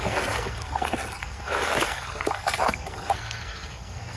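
Shallow creek water running and trickling over a gravel bed, with a few small splashes.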